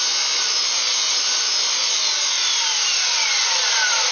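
Motenergy ME-1003 brushed DC motor of an electric motorcycle, revved with no chain or load: a high whine over a steady rushing noise, falling slowly in pitch as the motor spins down, then rising again near the end as the throttle is opened. Run up hard like this, its brushes arc over at full throttle.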